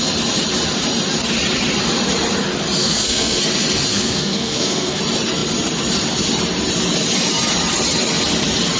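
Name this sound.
machinery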